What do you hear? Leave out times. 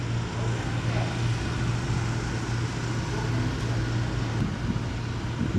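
Steady car and traffic noise: a low engine hum under an even hiss of road sound.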